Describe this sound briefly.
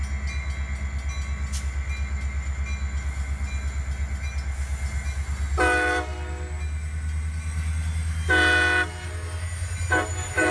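Metra commuter train's diesel locomotive rumbling steadily as the train runs past.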